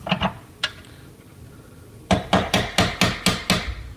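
A mallet tapping a 17 mm socket to press the new ring down onto a Land Rover air-suspension compressor piston. There are a few light taps in the first second, then a quick run of about eight sharp knocks just past the halfway point.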